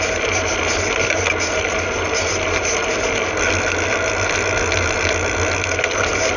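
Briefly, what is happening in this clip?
Road bike rolling on asphalt, heard from a camera clamped under the saddle: a steady rumble of tyre and road vibration with a faint whine over it, and a few sharp clicks and knocks from bumps in the road.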